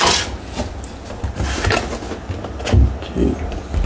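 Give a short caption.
Cardboard graphics card box being handled.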